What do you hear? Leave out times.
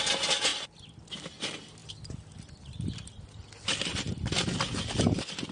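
Lumpwood charcoal and wooden smoking chunks clattering and scraping against each other and the steel bowl of a kettle barbecue as they are handled, in three bursts.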